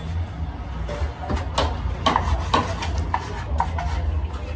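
A duster rubbing across a chalkboard, then chalk on the board in a string of short, sharp taps and scrapes as letters are written. A steady low hum runs underneath.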